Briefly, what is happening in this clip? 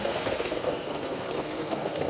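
Lego 9V train's electric motor running steadily, with its wheels rolling along the plastic track, heard from a phone riding on the train.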